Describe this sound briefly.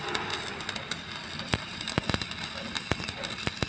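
Stick (shielded metal arc) welding on steel: the electrode's arc crackles and sizzles steadily, with many sharp pops, as a bead is run.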